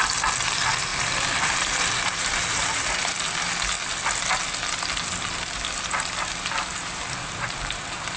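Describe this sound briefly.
Strands of gathia dough dropping through a perforated jhara into hot oil in a kadai, the oil sizzling steadily as they fry, with a few light clicks.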